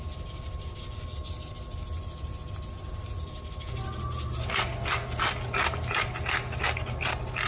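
Pepper grinder being twisted over fish fillets: a run of dry, ratchet-like grinding clicks, about three a second, starting about four and a half seconds in after a quiet stretch.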